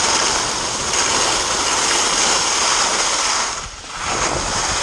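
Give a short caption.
Wind buffeting an action camera's microphone while skiing downhill, with skis scraping over groomed snow through the turns.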